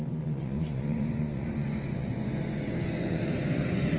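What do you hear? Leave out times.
Motorcycle engines running on a race track.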